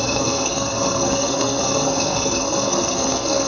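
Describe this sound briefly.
Metal lathe running steadily with a Yamaha YTX125 wheel hub spinning in the chuck while a cutting tool bores out the aluminium weld built up in its bearing seat: a steady machine hum and whine over a rattling cutting noise. The machining trues an oversized, loose bearing seat so the hub bearing fits tight again.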